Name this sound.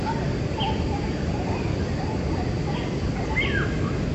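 bird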